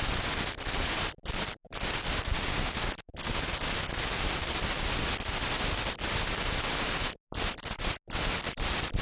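Steady hiss from an old film soundtrack transfer with no other sound in it, cutting out completely for a moment several times, with a few faint clicks.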